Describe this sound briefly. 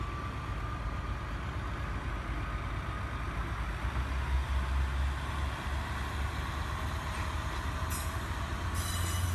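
Diesel train moving through the station, its engine giving a steady low rumble.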